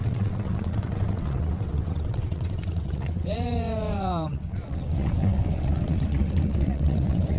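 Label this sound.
motorcycle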